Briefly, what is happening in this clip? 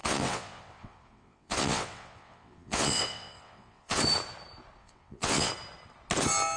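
Gunshots at steel targets.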